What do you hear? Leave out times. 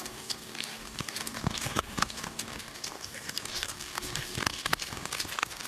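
Several dogs eating grilled fish scraps, chewing and licking: a dense, irregular run of wet smacks and crunches.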